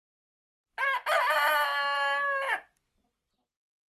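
A rooster crowing once, about two seconds long: a short opening note, then a long held call that drops in pitch at the end.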